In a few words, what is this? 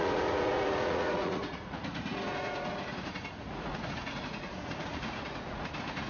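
freight train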